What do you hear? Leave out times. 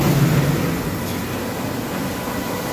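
Automatic carpet-washing machine running, a steady mechanical hum and rumble with faint steady whining tones.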